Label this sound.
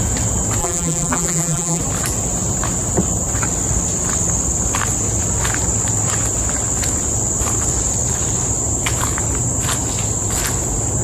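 footsteps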